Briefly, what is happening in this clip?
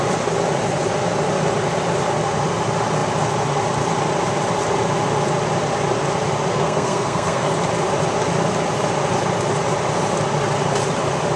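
Steady mechanical hum and hiss from a running machine, with several constant low tones at an even level.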